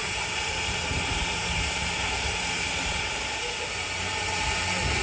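1906 Baldwin 4-8-0 steam locomotive standing at rest, giving off a steady hiss of steam over a low rumble.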